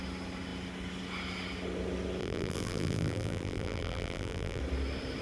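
Sydney Trains Millennium (M set) electric train standing at the platform with its equipment humming steadily. About two and a half seconds in there is a short burst of air hiss, and a tone then slides down in pitch as a machine winds down.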